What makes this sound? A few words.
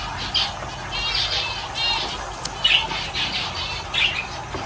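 birds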